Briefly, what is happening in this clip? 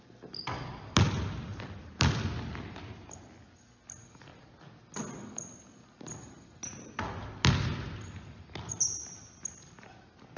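A basketball bouncing on a hardwood gym floor, with a few loud thuds that echo through the big hall. Short high sneaker squeaks come between the bounces.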